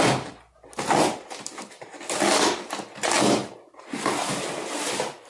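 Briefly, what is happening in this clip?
Flimsy cardboard mailing box being slit open with a blade and its top pulled apart.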